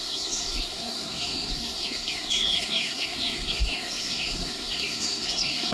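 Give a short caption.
A steady high-pitched drone of insects, with birds chirping and trilling now and then.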